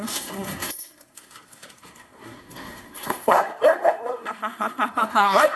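A dog barking and yipping excitedly in quick short calls, mixed with laughter; the calls get busy from about halfway in.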